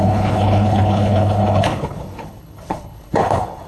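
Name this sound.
drill press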